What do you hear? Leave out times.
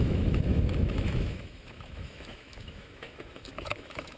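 Mountain bike ridden fast down a leafy dirt singletrack, heard from a camera on the rider: wind buffeting the microphone and tyre rumble, with sharp clicks and rattles of the bike over roots and rocks.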